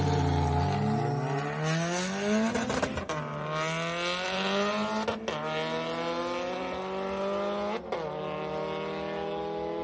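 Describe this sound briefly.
Two cars launching in a standing-start drag race: engines held at steady high revs on the line.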